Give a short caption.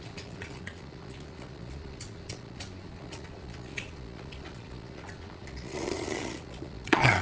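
A person eating: quiet chewing with scattered small clicks of chopsticks and dishes over a steady low hum.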